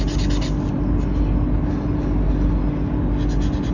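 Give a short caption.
Felt-tip marker rubbing back and forth on paper in quick, continuous strokes while colouring in, with a steady low hum underneath.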